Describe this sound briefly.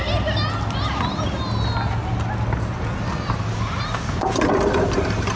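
Children's voices calling at a playground over a steady low rumble.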